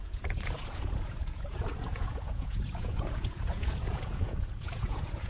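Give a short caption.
Kayak paddle strokes splashing in river water, with water dripping off the blades, over a steady low rumble of wind on the microphone.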